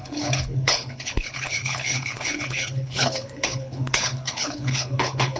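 A metal slotted spoon scraping and clinking against a metal kadhai, stirring spice masala roasting in oil, in quick irregular strokes over a steady low hum.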